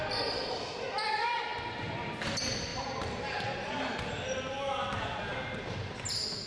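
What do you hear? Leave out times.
Basketball play on a hardwood gym court.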